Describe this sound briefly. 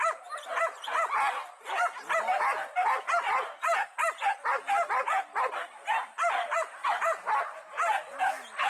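A pack of boar-hunting dogs barking and yelping without pause, many voices overlapping in quick succession as they give chase.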